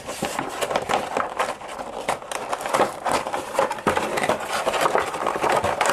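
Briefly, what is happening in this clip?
Cardboard box flaps and a clear plastic blister tray being handled and pulled apart.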